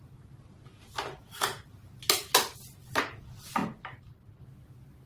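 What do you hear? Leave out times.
Pencil and clear plastic set square handled on drawing paper: a quick run of short scratches and taps.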